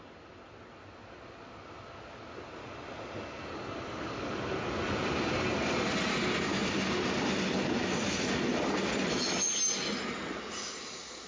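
Stadler FLIRT electric multiple unit passing on a tight curve. Its running noise swells as it approaches, with high-pitched wheel squeal from the curve about nine and a half seconds in, then dies away as it leaves.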